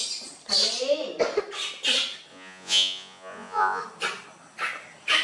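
Soft voice sounds: a run of short breathy, hissing bursts about once a second, with a brief wavering pitched call just after the start.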